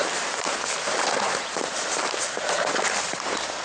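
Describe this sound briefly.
Footsteps in snow: irregular crunching steps along a snow-covered path.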